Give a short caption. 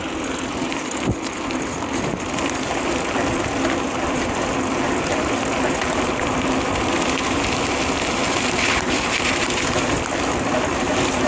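Mountain bike ridden fast along an asphalt road: a steady rushing noise of wind on the microphone and rolling tyres.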